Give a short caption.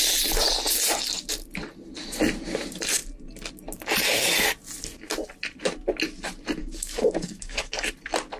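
Crunching and chewing of crispy Korean fried chicken, with dense quick crackles as the fried skin breaks between the teeth and a few louder bursts of crunching.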